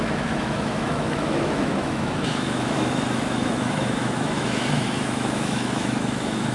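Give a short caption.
Construction-site noise from track-laying work: machinery runs steadily.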